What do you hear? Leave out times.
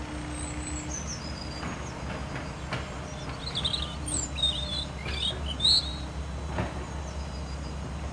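Steady low drone of machinery working on a pond.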